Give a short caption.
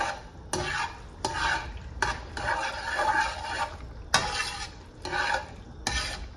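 Cooked spaghetti being stirred and tossed with a utensil in an aluminium frying pan with a little cooking liquid: repeated short bursts of wet scraping and clinking against the pan.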